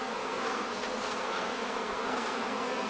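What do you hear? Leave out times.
Steady, dense buzzing of a large honeybee swarm in flight, thousands of bees circling overhead. It is the sound of a swarm arriving to settle into bait hives (swarm traps).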